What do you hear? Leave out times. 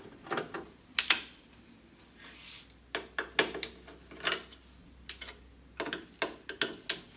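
Screwdriver working at a TV's plastic backlight reflector sheet and the metal panel beneath it: irregular sharp clicks, taps and crinkles as the sheet is freed from the backlight.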